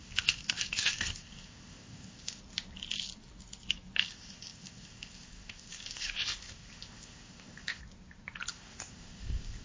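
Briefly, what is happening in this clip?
Fine-tipped pen writing close to the microphone.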